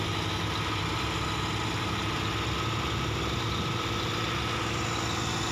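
Diesel engines of a JCB backhoe loader and a New Holland tractor running steadily together as the loader's bucket pushes against a sugarcane-laden trailer.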